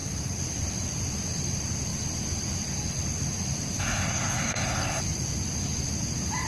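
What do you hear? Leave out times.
Steady high insect drone.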